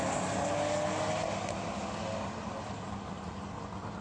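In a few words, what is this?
car engine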